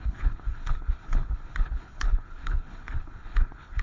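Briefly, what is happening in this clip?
Brisk Nordic walking on packed snow.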